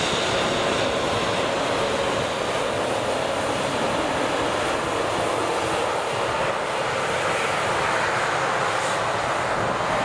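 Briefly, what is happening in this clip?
Embraer E190 twin-jet's turbofan engines running at taxi power as the airliner taxies close past, a steady jet whine and rumble.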